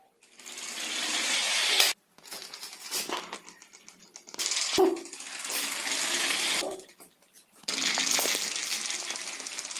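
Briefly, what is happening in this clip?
Small DC motor of a homemade toy running at high speed, a rattly plastic buzz that cuts out and starts again several times.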